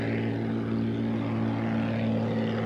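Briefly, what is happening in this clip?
Fairchild PT-19 trainer's Ranger inline six-cylinder engine and propeller droning steadily in flight.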